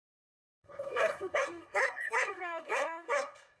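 A dog barking in a quick run of about seven high-pitched barks, starting about a second in.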